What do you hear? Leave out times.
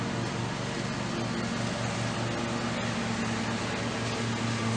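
Lawnmower engine running steadily.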